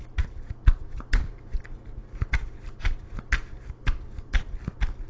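A tarot deck being shuffled by hand: an irregular run of sharp card slaps and flicks, several a second, thinning out near the end.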